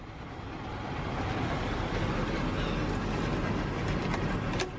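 Steady low rumble of heavy engines and sugar beet piler machinery, growing louder over the first second or so, with a short knock near the end.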